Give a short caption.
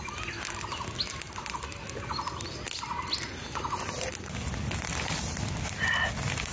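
Dry straw and twigs crackling and popping in an open fire, with many small irregular snaps.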